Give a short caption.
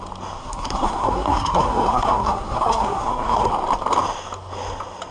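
Trek Session 9.9 downhill mountain bike rolling down a loose dirt track: tyres scraping over the dirt with rattles and knocks from the bike.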